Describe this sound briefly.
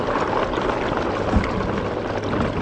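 Steady rushing of shallow water flowing along a concrete channel.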